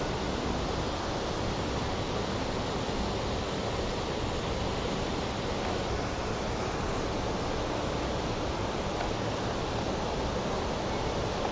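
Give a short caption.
Shallow rocky river flowing, a steady rush of water over stones.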